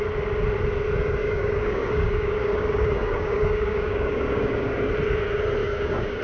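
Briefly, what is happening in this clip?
Wind buffeting the camera microphone while a Specialized Turbo Levo electric mountain bike rolls along asphalt: a fluctuating low rumble under tyre hiss, with a steady mid-pitched whine running throughout.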